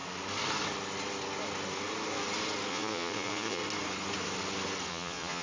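JPX off-road jeep's engine running at low, steady revs as it crawls over a rocky trail, its pitch wavering slightly under changing load.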